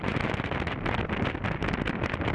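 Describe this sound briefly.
A motorcycle riding steadily at road speed, heard from the bike itself: a continuous rush of wind over the microphone blended with engine and road noise.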